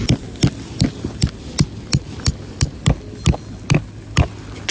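A hammer driving a tent peg into the ground: a steady run of about a dozen sharp blows, two to three a second.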